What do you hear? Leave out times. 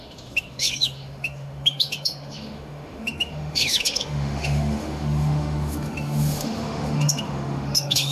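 European goldfinches calling from their cages: short, sharp chirps and twitters in bursts.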